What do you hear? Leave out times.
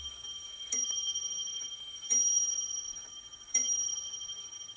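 Bell of a Dutch Zaandam-style weight-driven wall clock striking: a single ringing stroke.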